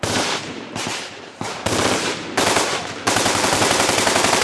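Fully automatic gunfire: several short bursts of machine-gun fire, then one long unbroken burst over the last second and a half that stops abruptly.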